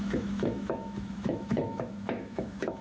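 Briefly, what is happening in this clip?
A masher pounding boiled potatoes into masala in an aluminium pot.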